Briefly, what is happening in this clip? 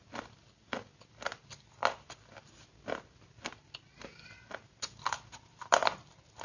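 Close-up biting and chewing of a hard, brittle stick.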